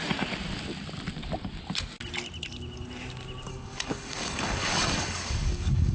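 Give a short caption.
Handling noise of a baitcasting rod and reel being worked from a kayak, picked up close by a chest-mounted camera.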